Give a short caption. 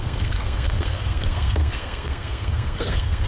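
Kayak paddling: the double-bladed paddle dipping into pond water with light splashes, drips and scattered small clicks and knocks, over a low, uneven rumble.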